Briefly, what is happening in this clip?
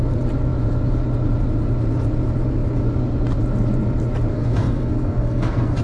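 Steady low hum of kitchen machinery, with a few short sharp clicks and taps of a knife working meat on a plastic cutting board.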